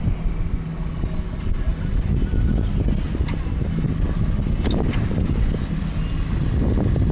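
Wind buffeting the microphone over the steady low hum of a small boat's outboard motor, with a sharp click about five seconds in.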